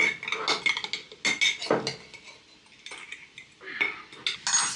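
Quick clinks and taps of a utensil against glass canning jars as chopped vegetables are packed and tamped down into them. The strikes come fast for about two seconds, then thin out to a few fainter taps.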